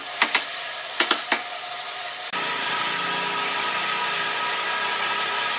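A wooden mallet knocking a curved backrest rail down onto its wooden dowel spindles: about seven sharp knocks in quick pairs and groups. About two seconds in, the knocks stop abruptly and a steady workshop hum takes over.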